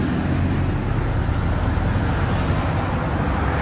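Steady vehicle road noise picked up by a dashcam: a low engine hum under an even hiss of tyres on a wet road.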